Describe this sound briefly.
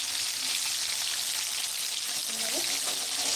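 Chunks of raw jackfruit sizzling steadily as they deep-fry in hot mustard oil in a kadai, with a metal slotted spoon stirring them and clicking against the pan now and then.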